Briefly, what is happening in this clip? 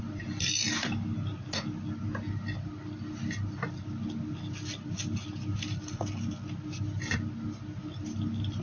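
Close-up eating sounds of a person eating instant noodles and flatbread by hand.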